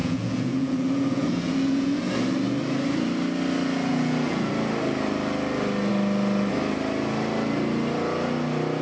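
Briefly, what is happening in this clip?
416 cubic-inch LS3 stroker V8 crate engine on an engine dynamometer making a full-throttle pull.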